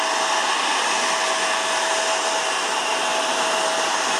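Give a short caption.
Embraer E-Jet's twin GE CF34 turbofan engines running at low taxi power: a steady whining rush with a constant mid-pitched tone held throughout.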